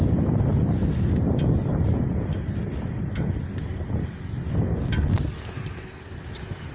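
Wind buffeting the microphone: a loud, rough low rumble with a few faint clicks, easing off about five seconds in.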